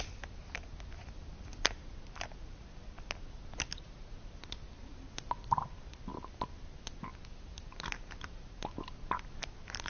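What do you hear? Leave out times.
Close-miked ASMR mouth sounds imitating a sound.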